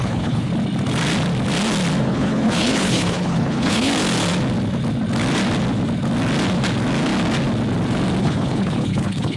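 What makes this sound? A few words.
motorcycle engine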